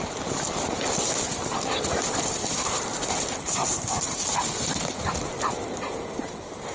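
Soft rustling and scattered short sounds of a Norrbottenspets and a person moving through dry heather and moss, growing quieter near the end as the dog runs off.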